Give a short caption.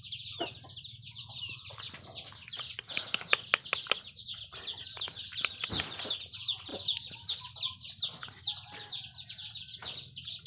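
A flock of chicks peeping without a break in a dense, high chorus.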